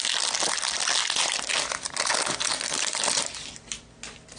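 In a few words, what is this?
foil wrapper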